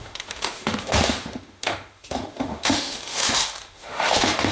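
Handling noise from an airsoft FAMAS rifle being moved and turned in the hands close to the microphone: several short rustling, scraping bursts with a few light knocks.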